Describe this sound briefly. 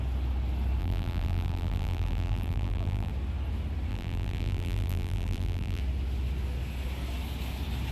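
Road traffic passing on a wet city street.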